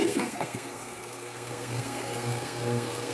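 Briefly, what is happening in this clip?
Shrimp sizzling in hot oil in a wok.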